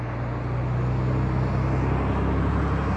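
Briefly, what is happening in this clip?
Street traffic: cars passing on city roads.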